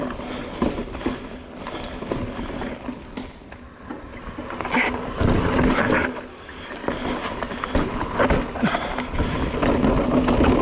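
Mountain bike descending a rough, rocky downhill trail: tyres rolling over rock and dirt while the chain and frame rattle over the bumps, with many sharp knocks. It gets louder and busier in the second half.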